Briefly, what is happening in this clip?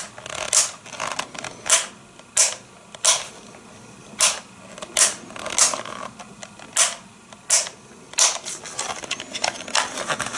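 Plastic speed-selector switch of a vintage 140-watt hand mixer being clicked through its settings by thumb.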